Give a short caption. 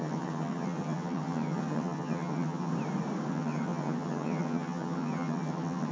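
Steady outdoor background noise, a low hum under a hiss.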